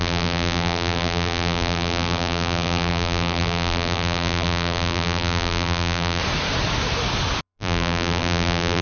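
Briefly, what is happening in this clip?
Waterfall rushing.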